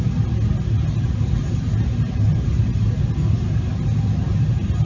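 Steady low background rumble with no clear strokes or events in it.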